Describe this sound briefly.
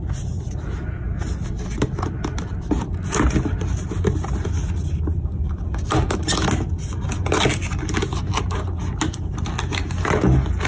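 Cardboard retail box being handled and opened: scattered paperboard rustling, scraping and sharp clicks.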